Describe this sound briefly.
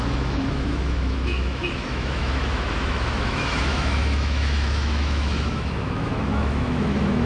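Road traffic on a busy city street: engines of passing and nearby vehicles rumbling steadily, with tyre and road noise.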